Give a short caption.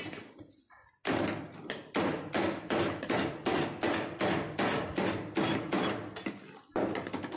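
Metal scraper blade chopping chicken against a flat steel dish.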